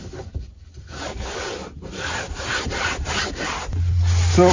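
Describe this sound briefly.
Hand-wiping a hard stovetop cover with a cleaning rag: irregular rubbing strokes with short pauses and a few light knocks.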